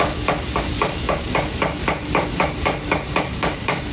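Two metal spatulas chopping food on a steel flat-top griddle: rapid, evenly spaced metal clacks, about four a second.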